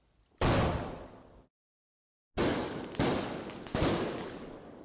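Two-inch multiple star bomb aerial firework shell going off: one loud bang that cuts off abruptly, then after a short silence three sharp bangs in quick succession, about half a second apart, each trailing away, with a small crack near the end.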